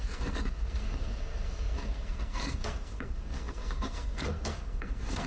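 A blade slicing wood from the edge of a carved woodblock: a dozen or so short cutting strokes at uneven intervals, over a steady low hum.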